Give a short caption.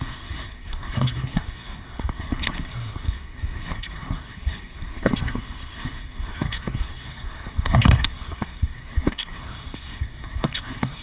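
Cross-country skis swishing along classic tracks on packed snow, with repeated clicks from ski poles planting in a steady stroke rhythm.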